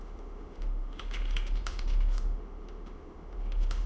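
Typing on a computer keyboard: a quick run of keystrokes starting about a second in, with a few more near the end, as a short phrase is typed.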